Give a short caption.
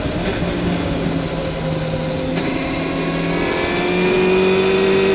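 Motorcycle engine running under way.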